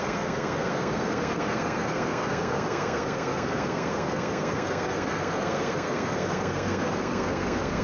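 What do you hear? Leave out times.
Waterfall rushing.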